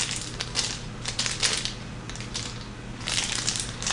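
Thin plastic bag crinkling around a small VGA-to-DVI adapter as it is handled and put down. The rustling comes in two spells, one at the start and one near the end, with a quieter stretch between.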